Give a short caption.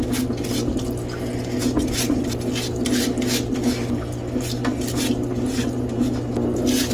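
Stiff brush scrubbing small metal power-ratchet parts in a parts-washer tub of sudsy solvent, with quick scratching, clicking and clinking of parts, over the steady hum of the parts washer's pump feeding the brush.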